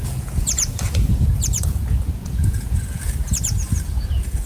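Wind buffeting the microphone in a loud, uneven low rumble, with short high squeaky chirps about once a second.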